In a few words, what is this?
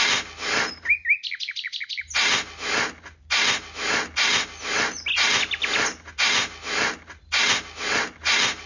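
scraping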